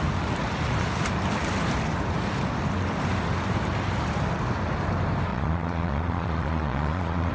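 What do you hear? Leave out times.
Steady low drone of a motorboat's engine under way, mixed with the rush of water and wind buffeting the microphone.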